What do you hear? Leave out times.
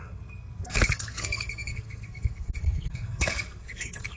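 Birds at a feeder: repeated short, falling chirps, and bursts of wing flapping from mourning doves taking off and landing.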